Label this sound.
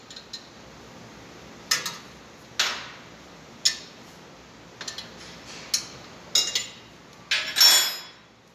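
hand tools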